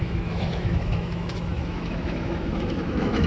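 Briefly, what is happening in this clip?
Steady low outdoor rumble of wind on the microphone.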